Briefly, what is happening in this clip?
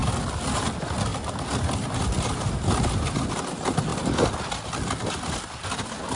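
A dog sled running along a snowy trail: runners scraping and hissing over the snow.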